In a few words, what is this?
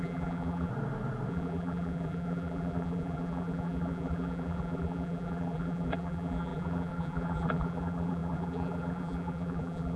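car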